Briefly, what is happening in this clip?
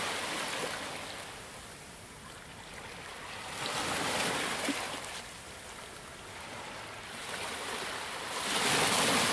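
Ocean surf.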